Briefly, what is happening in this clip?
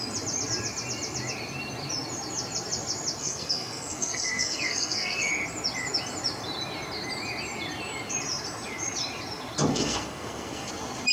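Several songbirds singing in a dawn chorus, with overlapping chirps, rapid trills and warbles.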